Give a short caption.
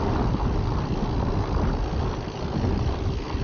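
Steady rumble of a fat bike's 4.8-inch tyres rolling over a dirt trail, mixed with wind noise on the microphone.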